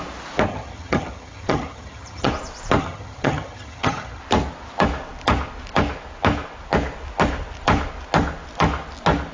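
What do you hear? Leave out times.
Hammer blows on timber framing.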